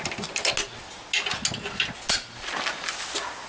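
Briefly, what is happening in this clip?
Hand ratchet wrench clicking in short irregular runs, with sharp metallic clinks, as a bolt on a ProPride weight-distribution hitch head is turned.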